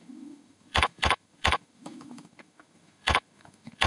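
Computer keyboard keys being pressed as a word is typed in: a few separate keystroke clicks, a cluster about a second in and another near three seconds.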